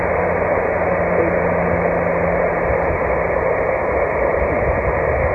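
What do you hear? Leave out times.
Yaesu FT-817 receiver audio while tuning across the 20-metre amateur band in upper sideband: steady band hiss with mistuned single-sideband voices whose pitch shifts in steps as the dial moves.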